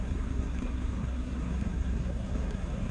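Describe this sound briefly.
A boat's engine running steadily, a low, even drone.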